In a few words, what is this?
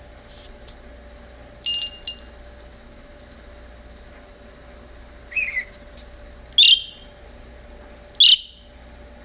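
budgie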